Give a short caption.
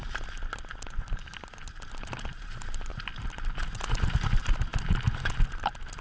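Mountain bike riding fast down a rocky trail.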